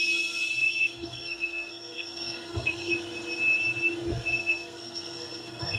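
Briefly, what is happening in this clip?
Honing machine running in a cylinder liner of an S44 engine block, honing the bore to size for new pistons and rings.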